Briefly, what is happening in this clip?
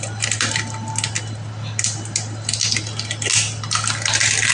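An egg being tapped against a stainless steel mixing bowl and broken open over flour. Scattered light clicks and taps of shell and bowl, some in quick clusters.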